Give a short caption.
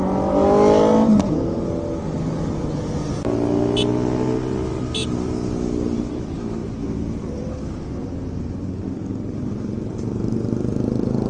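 Motorcycle engine accelerating through the gears.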